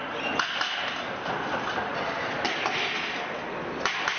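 Irregular sharp knocks and clatter, like metal or wood being struck, over a steady busy din.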